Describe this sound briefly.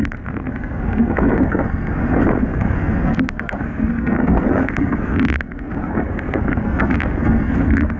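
Wind buffeting the microphone on board a Nacra F16 racing catamaran under sail, with water rushing past the hulls. The noise surges and dips irregularly and is broken by occasional sharp hits.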